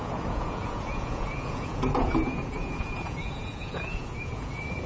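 Outdoor background noise with a run of short, high chirps repeating about three times a second, typical of a small bird, starting about two seconds in. There is a brief muffled sound just after the chirps begin.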